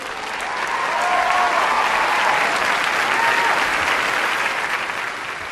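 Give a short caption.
Studio audience applauding, with a few whoops.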